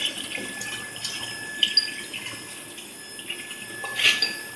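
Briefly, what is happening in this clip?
Quench water spraying onto a hot steel shaft in an induction hardening machine.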